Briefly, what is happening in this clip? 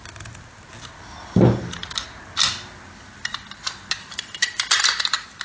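Pliers working on a small pressed-steel toy truck's chassis and axles: scattered light metal clicks and taps.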